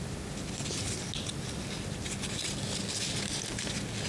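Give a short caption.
Folded, cut paper being opened out by hand: faint rustling and crinkling with a few light ticks.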